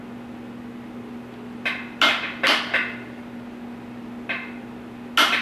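Click-type torque wrench clicking sharply on the Cummins injection pump gear nut at final torque, several clicks, mostly in pairs, each with a short metallic ring. A steady low hum runs underneath.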